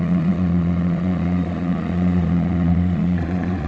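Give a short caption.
Tracked rice combine harvester running steadily as it cuts rice: a continuous low engine drone mixed with the rattle of its cutting and threshing machinery.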